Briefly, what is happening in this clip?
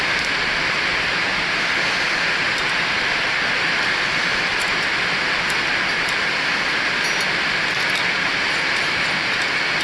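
Light metallic clinks from a climber's carabiners and quickdraws on the harness, a few at a time.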